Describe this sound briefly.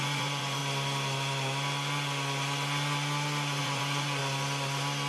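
Stihl MS 440 two-stroke chainsaw running at full throttle, cutting through a pine log on an Alaskan chainsaw mill.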